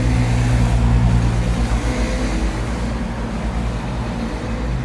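A motor running: a steady low hum with hiss over it, louder in the first three seconds and easing after.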